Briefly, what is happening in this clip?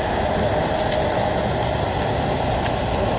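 Low, steady rumble of road traffic.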